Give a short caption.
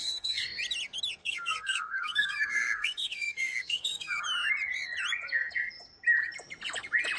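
Many small caged songbirds in an aviary chirping and calling over one another: a dense, continuous chorus of overlapping chirps and calls.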